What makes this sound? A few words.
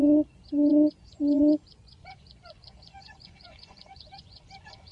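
quail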